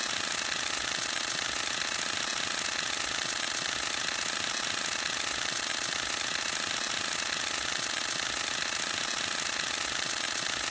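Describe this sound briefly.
Canon EOS-1D X Mark II DSLR firing a continuous high-speed burst: its mirror and shutter clatter in a rapid, unbroken run of clicks at a steady rate.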